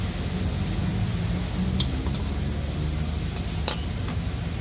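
Chopped aromatics sizzling in hot oil in a steel wok while a metal spatula stirs and scrapes them, clinking sharply against the pan about two seconds in and again near four seconds. A steady low rumble runs underneath.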